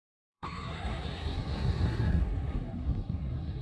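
E-flite Apprentice RC trainer plane's electric motor and propeller whining in flight, its pitch rising slightly, over a low rumble. The sound cuts in suddenly about half a second in.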